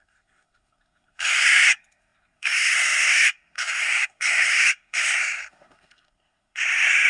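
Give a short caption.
Clark's nutcracker giving harsh, drawn-out calls, about fifteen of them at irregular intervals, some coming two or three in quick succession.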